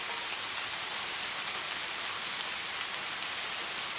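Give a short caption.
Steady rain falling, an even hiss of many small drops. One sharp tick.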